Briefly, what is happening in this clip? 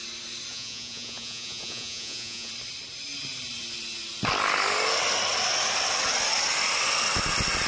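Electric angle grinder.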